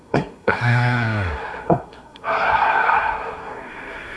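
A man's low, falling 'mmm' of appreciation, followed by a long breathy breath, with a couple of light clicks in between.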